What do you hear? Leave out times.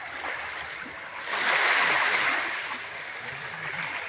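Small sea waves washing onto the shore.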